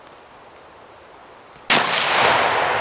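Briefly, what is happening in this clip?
A single hunting gunshot, sharp and loud.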